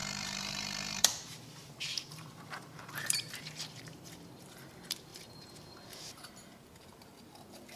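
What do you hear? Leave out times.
Small battery-powered air pump running with a steady hum, pushing air through a plastic tube to blow slime up into a bubble.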